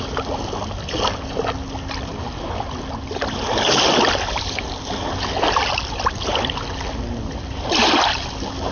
At Amager Strandpark, Copenhagens modern beach site, where the sand is of concrete and the view goes out to aeloic offshore power plants and incoming airplanes to Kastrup Airport, the waves are waves are waves.